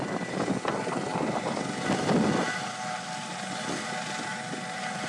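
Police helicopter running on the ground with its rotor turning: a loud rushing noise that eases about two seconds in to a steadier hum, with a thin turbine whine and an even rotor pulse.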